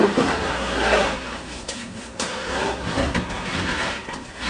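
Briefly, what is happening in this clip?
A wooden board scraping and knocking against the closet's wooden frame and shelves as it is worked into place.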